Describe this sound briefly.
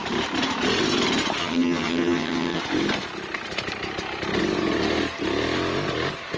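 Dirt bike engines revving hard off-road, the pitch climbing and dropping again and again as the throttle is worked.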